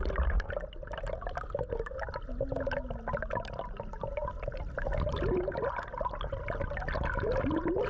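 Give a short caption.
Fast stream water heard through a camera held underwater: a loud, muffled churning and gurgling full of crackling bubble clicks.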